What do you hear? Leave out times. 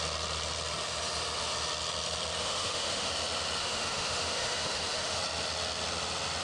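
Tractor diesel engines running steadily under heavy load, a continuous low rumble, while pulling a loaded sugarcane trolley.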